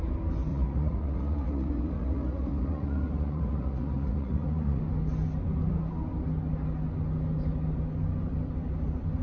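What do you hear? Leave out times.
Mercedes-Benz O405NH city bus heard from inside the cabin: the engine runs steadily at low revs.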